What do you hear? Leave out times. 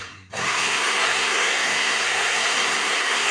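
Electric countertop blender pureeing apple and pear with a little water.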